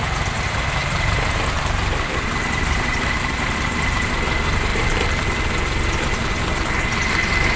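Toyota Kijang Super's carburetted four-cylinder engine idling steadily with new spark plug leads fitted; the owner judges its sound much changed, the misfire (brebet) apparently cured. A steady high-pitched whine runs alongside the engine's rumble.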